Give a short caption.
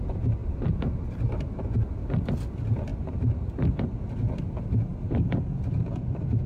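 Car driving through deep snow, heard from inside the cabin: a steady low rumble with frequent irregular knocks and thumps.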